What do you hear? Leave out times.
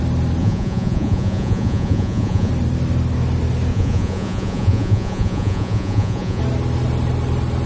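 Cessna 172's piston engine and propeller heard from inside the cabin in flight: a steady, loud drone that holds one even pitch.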